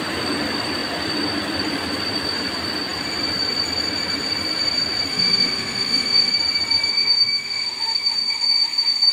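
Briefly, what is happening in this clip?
Passenger train hauled by an EP07 electric locomotive rolling past along the platform, its coaches rumbling on the rails and growing louder.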